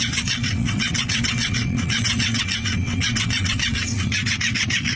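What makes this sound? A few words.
cat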